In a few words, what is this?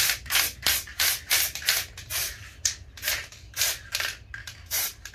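spray paint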